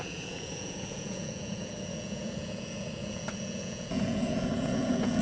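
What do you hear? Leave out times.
Split firewood knocked and shuffled into the steel firebox of a small wood stove.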